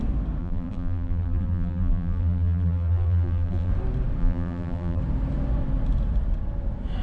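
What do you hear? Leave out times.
Toyota Land Cruiser LX engine and road noise heard inside the cab while driving at speed: a steady low rumble with engine tones that shift in pitch.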